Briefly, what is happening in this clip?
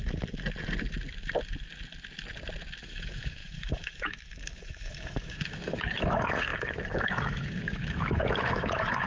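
Underwater sound through an action camera's housing: a constant crackle of sharp clicks over a low water rumble.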